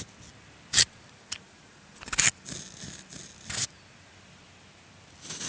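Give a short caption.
Vegetable peeler shaving the skin off a raw potato: short rasping scrapes in several bursts, with pauses between them.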